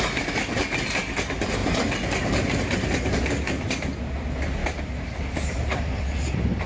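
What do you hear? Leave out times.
Passenger train approaching and passing.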